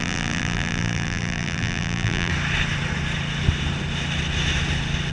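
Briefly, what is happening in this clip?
1982 Honda CX500's V-twin engine running steadily under way, with wind rushing over the microphone and swelling louder in two stretches.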